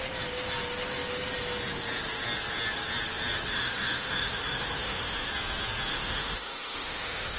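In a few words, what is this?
angle grinder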